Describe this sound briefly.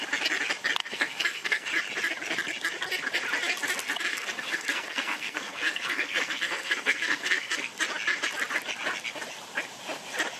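A flock of mallard ducks quacking continuously, many birds calling over one another as they crowd in to be fed bread.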